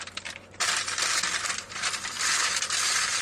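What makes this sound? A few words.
paper bag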